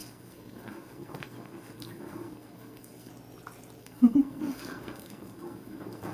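Close-miked chewing and mouth sounds of people eating rotisserie chicken, with small wet clicks; a brief louder sound about four seconds in.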